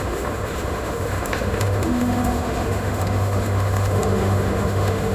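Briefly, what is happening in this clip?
Beef in oyster-sauce gravy simmering in a wok under fresh bok choy, bubbling and sizzling steadily, with a couple of light ticks.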